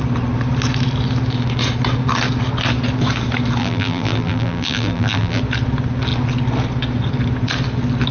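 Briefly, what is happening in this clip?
A person chewing fried chicken wings and a fried biscuit, with scattered short crunches and clicks.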